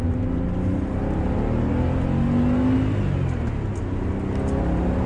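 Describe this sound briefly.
BMW 850CSi's 5.6-litre S70 V12 heard from inside the cabin, accelerating through the gears of its six-speed manual.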